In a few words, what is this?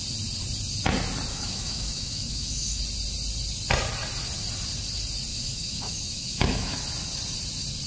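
Roman candle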